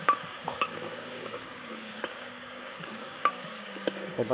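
Metal ladle stirring a pot of potato and taro curry over a wood fire, clinking sharply against the metal pot a handful of times over a steady sizzle.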